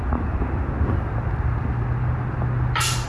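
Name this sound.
disc golf basket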